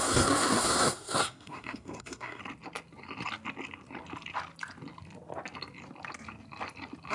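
Loud slurp of cold, sauce-dressed Paldo Bibimmyeon 2 instant noodles for about a second and a half. Close-miked wet chewing with small clicks follows for the rest.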